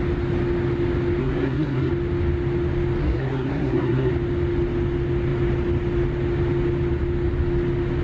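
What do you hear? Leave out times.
Airliner cabin noise while taxiing: a steady rumble and hiss from the idling jet engines and cabin air, with a constant mid-pitched hum.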